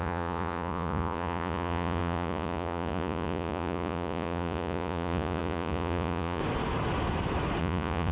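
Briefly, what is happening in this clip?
Steady heavy-truck engine and road noise.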